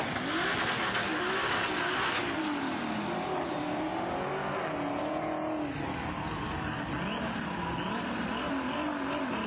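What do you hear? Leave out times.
The twin turbocharged VR6 engines of a twin-engine VW Golf drag car revving hard, the pitch swinging up and down in quick cycles.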